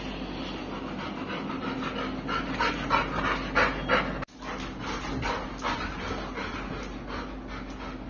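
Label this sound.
dog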